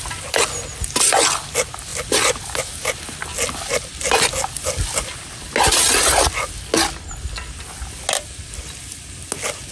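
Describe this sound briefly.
Long-handled perforated metal skimmer stirring rice in a large metal pan.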